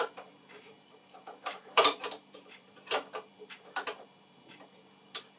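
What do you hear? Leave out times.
Irregular clicks and taps of a glass reflector halogen lamp and its metal bracket and socket being handled as the lamp is worked out of a Super 8 projector's lamp housing.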